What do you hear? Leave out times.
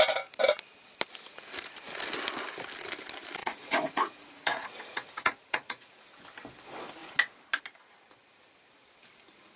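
Metal cookware being handled over a wood fire: a pot lid, ladle and steel bowl clinking and scraping, with sizzling and crackling from the fire under the pot.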